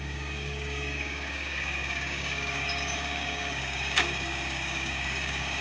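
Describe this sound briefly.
Kobelco mini excavator's diesel engine running steadily.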